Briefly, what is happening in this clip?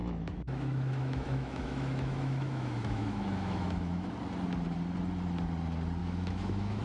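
Off-road 4WD engines under load, revving up and down as they crawl over creek rocks.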